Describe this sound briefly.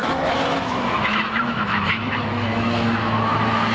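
Race-prepared Honda Civic hatchback's engine revving hard, its pitch climbing and dropping again and again with gear changes and lifts for the corners, with tyres squealing through the turns.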